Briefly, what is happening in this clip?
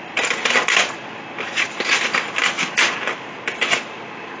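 Light clicks and metallic clatter of hand tools and small parts being worked on a chainsaw, coming in four short clusters.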